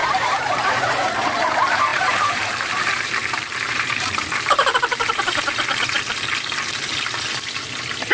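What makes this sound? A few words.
frying fish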